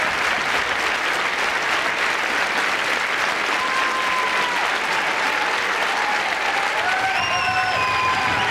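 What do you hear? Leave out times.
A large theatre audience applauding a curtain call.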